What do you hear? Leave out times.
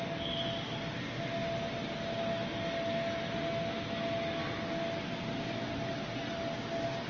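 Steady drone of electric air blowers keeping inflatables up, with a low hum and a constant thin whine throughout, under the distant voices of children at an indoor inflatable play centre.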